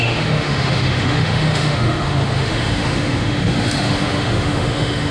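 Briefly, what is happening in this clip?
Steady hum of street traffic.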